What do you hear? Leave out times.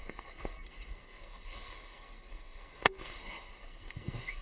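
Rustling and handling noise from someone moving through scrub, over a steady low rumble.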